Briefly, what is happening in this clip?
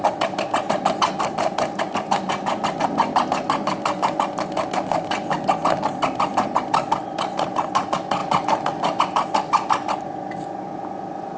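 Rapid rhythmic scraping of a spoon working blended fruit pulp through a mesh strainer.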